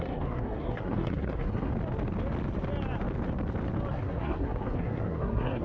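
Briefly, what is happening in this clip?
Outboard motor running steadily at cruising speed on a moving fishing boat, with a steady engine whine and heavy wind rush buffeting the microphone.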